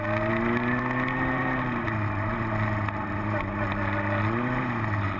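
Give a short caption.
Motorcycle engine running at freeway speed, its pitch rising and falling with the throttle and gear changes.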